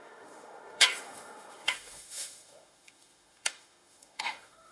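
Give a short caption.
Metal spoons and forks clinking and tapping against a metal cooking pot and plates in a series of separate sharp clinks.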